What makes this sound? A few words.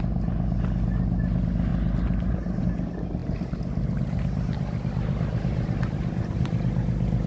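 engine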